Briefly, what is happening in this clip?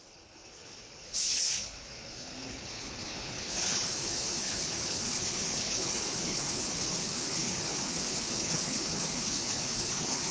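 WAP-7 three-phase electric locomotive starting up.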